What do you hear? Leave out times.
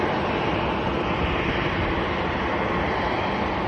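Jet engines of a DHL cargo airliner taxiing, a steady, even noise with no breaks.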